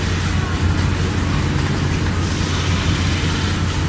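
Richpeace large-area rotating-head CNC sewing machine running as its head stitches across fabric stretched in a frame: a steady mechanical noise with a low hum.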